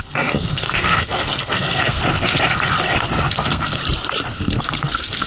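Clattering, knocking and rubbing of a telescopic aluminium landing-net pole handled against the tube of an inflatable boat, mixed with water splashing and trickling as the pole dips in.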